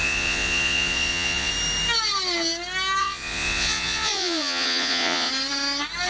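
Compact trim router running at high speed, a steady whine whose pitch drops several times as the bit cuts into the wood and then climbs back. The longest dip lasts about two seconds near the end.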